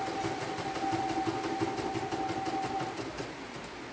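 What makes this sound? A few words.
embroidery machine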